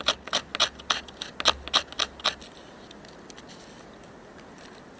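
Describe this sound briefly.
Knife blade scraping shavings off a resin-rich pine branch stub (fatwood) in short, sharp strokes.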